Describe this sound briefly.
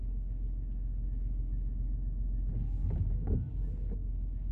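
Idling car engine with a steady low rumble, and intermittent windscreen wipers sweeping across the wet glass.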